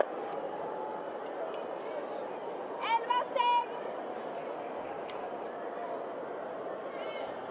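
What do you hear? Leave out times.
Curling arena ambience with a steady murmur of crowd voices.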